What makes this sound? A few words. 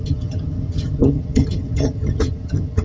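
clicks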